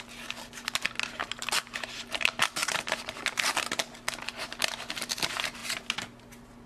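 Waxed paper wrapper of a 1981 Topps football card pack crinkling and crackling as it is peeled open and the stack of cards slid out. The crackling stops about a second before the end.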